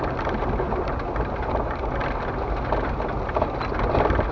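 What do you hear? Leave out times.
Off-road vehicle crawling over a rough dirt and gravel trail, heard from inside the cab. A low engine hum runs under the crunch of tyres on rocks and frequent knocks and rattles from the body.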